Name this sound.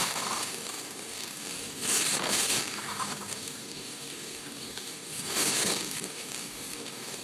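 cicada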